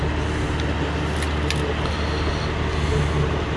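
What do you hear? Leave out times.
Boat motor running steadily, a constant low hum.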